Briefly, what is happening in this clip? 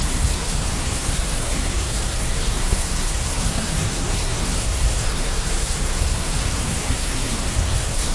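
Steady white noise: an even, unchanging hiss with a low rumble underneath.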